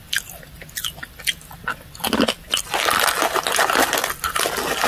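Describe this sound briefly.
Close-miked crunching and chewing of dry, uncooked instant ramen noodles: sharp, irregular crackles.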